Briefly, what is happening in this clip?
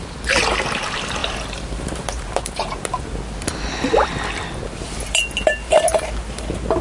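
Water poured from a clay pot over raw rice in a clay bowl, washing the rice, with low steady tones underneath.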